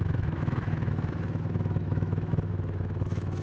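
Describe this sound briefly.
Motorcycle engines running while riding in slow street traffic.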